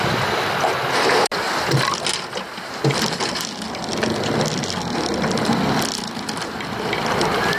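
Water lapping against the hull of a small aluminium dinghy, with wind noise and scattered knocks and clicks. The sound drops out for an instant about one and a half seconds in.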